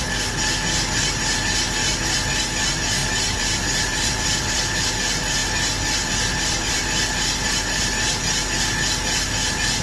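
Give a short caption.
Aillio Bullet R1 V2 drum coffee roaster running mid-roast: the drum turning with a 500 g batch of coffee beans tumbling inside, over a steady hum from its motor and fan, with a fast even pulse. The beans are at about 160 °C, in the browning stage well before first crack.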